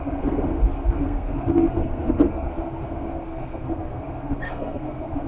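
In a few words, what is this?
tram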